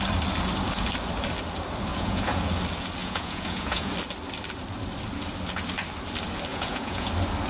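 Bacon and an egg sizzling on a thick steel griddle plate over a gas burner: a steady hiss with scattered crackling pops.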